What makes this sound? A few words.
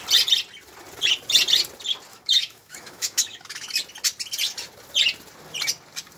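budgerigar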